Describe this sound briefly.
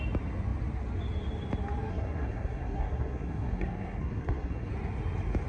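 Busy roadside street noise: a steady low rumble of traffic with faint voices and a few light clicks.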